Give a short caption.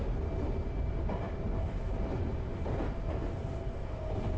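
Semboku 7020 series electric train running, heard from above a motor car's bogie: the Hitachi two-level IGBT inverter and traction motor whine slowly rises in pitch as the train gathers speed, over a steady wheel-and-track rumble with short clicks from the rails.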